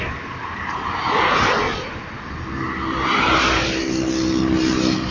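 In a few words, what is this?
car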